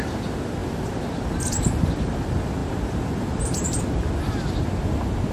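Eurasian tree sparrows chirping now and then: three short, high chirps about two seconds apart, with fainter gliding calls between, over a steady low background rumble.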